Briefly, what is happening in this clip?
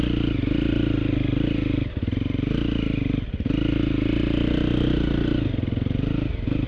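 Dirt bike engine under way, revving up and dropping off again and again, with frequent brief throttle chops as the rider works through the trail.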